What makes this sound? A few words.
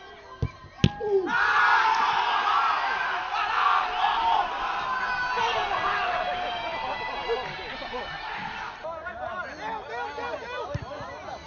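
cheering players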